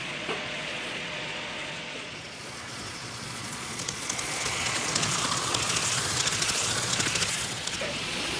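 Kato N scale Amtrak ACS-64 model locomotive and coaches running on the track. A hissing rush of the small motor and wheels swells about four seconds in as the train passes close, with fine clicks from the wheels, then eases off near the end.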